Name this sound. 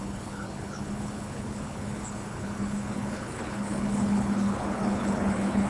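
airplane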